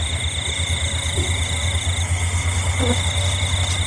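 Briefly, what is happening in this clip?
Night chorus of frogs and insects.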